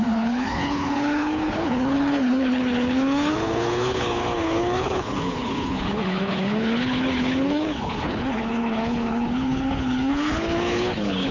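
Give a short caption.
Drift car engine held at high revs, its pitch swinging up and down as the throttle is worked through a long smoky slide, with the rear tyres squealing and skidding.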